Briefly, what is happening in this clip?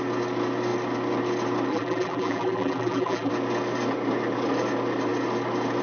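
Drill press running steadily as its twist drill bores a bolt hole into a metal cylinder-head block, the motor's hum under the grinding of the bit cutting metal.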